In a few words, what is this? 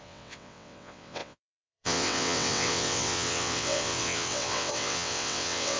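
shower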